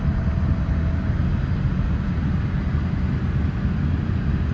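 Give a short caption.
Steady low rumble of cabin noise inside a Boeing 787-8 airliner.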